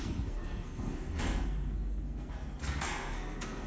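Footsteps and rustling of a handheld camera carried along a corridor, with two louder swishes about one and a half seconds in and near the end, over a low steady hum.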